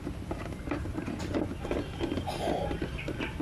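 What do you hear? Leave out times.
Hand screwdriver driving a screw into the fog light mounting in the plastic bumper: irregular small clicks and scrapes of the tool, screw and plastic, over a steady low hum.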